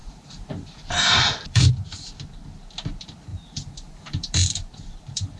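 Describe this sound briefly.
Scattered light clicks and knocks of hands at work.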